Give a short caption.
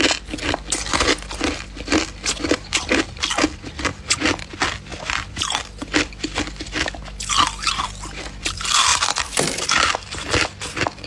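Fluffy freezer frost being bitten and chewed.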